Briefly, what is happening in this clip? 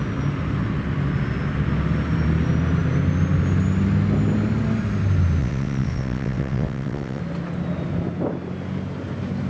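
Off-road 4x4 engines running and revving, their pitch rising and falling as the vehicles drive across and climb a grassy slope.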